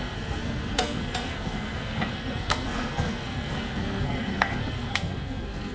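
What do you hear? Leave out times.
Glutinous rice and mushrooms frying in oil in a wok, a steady sizzle, while a wooden spatula stirs them.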